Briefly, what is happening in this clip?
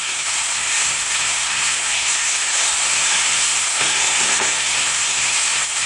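Chopped okra and onions sizzling steadily as they fry in a nonstick pan, with a light knock or two.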